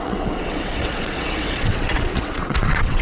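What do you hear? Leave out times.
Wind and rolling noise from a mountain bike riding on asphalt, heard through a handlebar-mounted camera.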